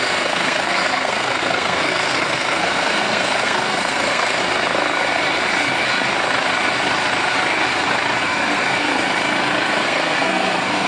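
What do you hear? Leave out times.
Eurocopter EC135 rescue helicopter running on the ground with its twin turbines and rotor turning: a steady, loud engine and rotor noise.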